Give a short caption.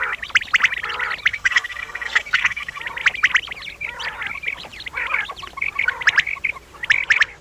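Common quail calling: a dense, continuous chatter of rapid short calls, many overlapping, as in a quail-call recording played to lure quail for hunting.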